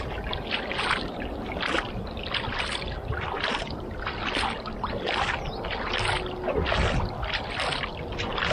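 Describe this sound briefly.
Double-bladed kayak paddle strokes.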